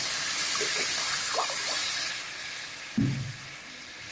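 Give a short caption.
Water poured into hot ghee-roasted semolina in a kadai hisses loudly as it hits the pan.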